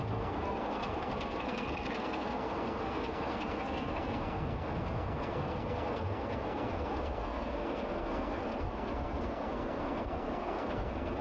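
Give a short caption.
A British Rail Class 33 diesel locomotive running light along the track, its Sulzer diesel engine running steadily.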